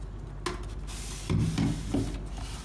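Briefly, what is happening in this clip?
Telescope kit parts being handled and lifted out of a moulded polystyrene foam tray: scattered rubbing and scraping against the foam, with clicks and knocks of hard parts.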